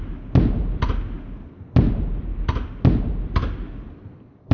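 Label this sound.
fireworks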